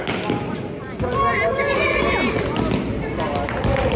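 Basketball being dribbled on an indoor gym court, with sharp bounces heard over the voices of players and spectators.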